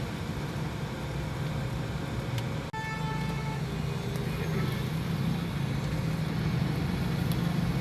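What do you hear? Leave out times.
Steady engine and road hum inside a car creeping through traffic.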